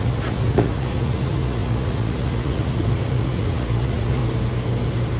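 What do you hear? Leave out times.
Steady low hum of a running machine or fan in the shop, with a few light clicks and taps as the vent window's metal frame and glass are handled.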